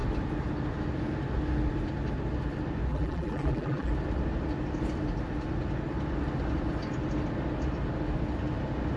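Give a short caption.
On-board sound of a Mercedes-Benz Citaro O530 single-deck bus cruising at speed: diesel engine and road noise running steadily with a constant hum and no gear changes or stops.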